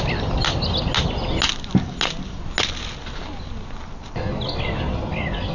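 Tent stakes being hammered into gravel with a wooden-handled stake hammer: six sharp strikes about half a second apart. From about four seconds in, faint bird chirps over a soft outdoor background.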